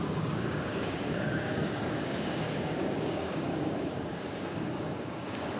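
Metro train running through the station: a steady rumble of wheels on rails, with a whine that rises in pitch about half a second in.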